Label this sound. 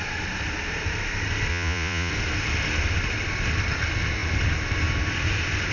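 go-kart engine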